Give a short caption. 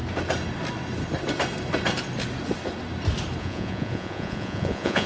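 DR1A diesel multiple unit moving slowly past.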